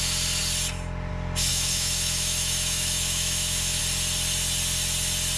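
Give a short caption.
Compressed-air venturi brake bleeder running, a steady loud hiss of air as it sucks old brake fluid out through the caliper's bleed nipple, over a steady hum.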